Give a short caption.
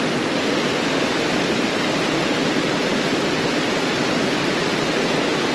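Creek water spilling over a low concrete weir and churning into the pool below: a steady rushing that does not let up.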